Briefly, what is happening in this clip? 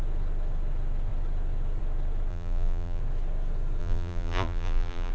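Diesel engine of an eight-wheeler twin-steer front-lift waste truck running steadily, heard from inside the cab.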